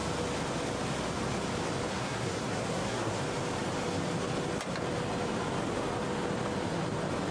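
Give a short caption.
Twin circular saw blades of a wood door-frame tenoning machine running without cutting.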